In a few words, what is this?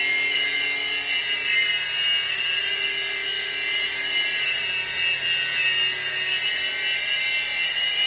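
RC helicopter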